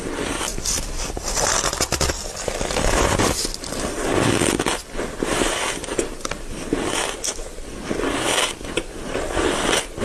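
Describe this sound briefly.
Frozen ice being bitten and chewed right at the microphone: dense crunching and crackling, bite after bite.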